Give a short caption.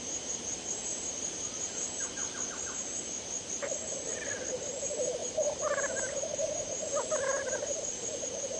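Tropical forest ambience: a steady, high, pulsing insect chorus throughout.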